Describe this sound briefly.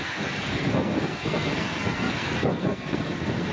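Jet engine noise from a Boeing 777 freighter's twin GE90 turbofans as it moves along the runway: a continuous rushing noise that swells unevenly in the low end.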